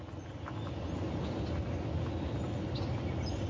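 A steady low rumble of outdoor background noise, growing a little louder over the first couple of seconds.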